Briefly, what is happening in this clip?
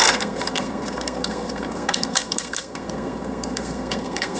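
Hard plastic parts of a Voyager-class Long Haul Transformers figure clicking and clacking as its joints and panels are moved by hand.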